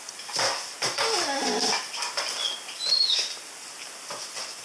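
Old English Sheepdog whining, a falling, wavering whine about a second in, just after a sharp knock. A short high squeak comes about three seconds in.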